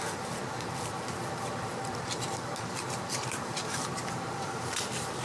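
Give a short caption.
Photocards being slid into plastic binder sleeve pockets and the plastic pages handled: faint, scattered rustles, crinkles and small clicks.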